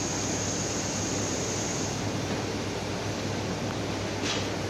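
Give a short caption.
Steady machine noise with a low hum from a running belt conveyor bag stacker.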